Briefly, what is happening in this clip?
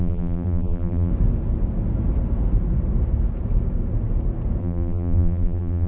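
A car driving along: a steady low rumble of road and tyre noise that does not change.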